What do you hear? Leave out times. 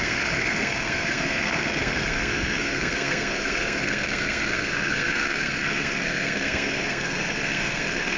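Helicopter turbine and rotor noise heard from inside the cabin.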